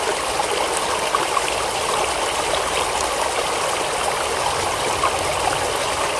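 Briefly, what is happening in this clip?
A shallow stream running over rocks: a steady rush and babble of flowing water.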